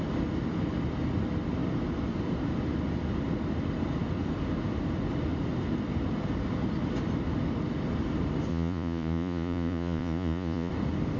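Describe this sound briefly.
Steady low roar of engine and airflow noise inside the cabin of an Airbus A319-112 on final approach with its flaps extended, heard from a seat over the wing.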